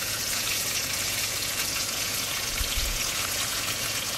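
Beef cubes sizzling faintly in hot olive oil as they start to brown: a steady, even crackling hiss.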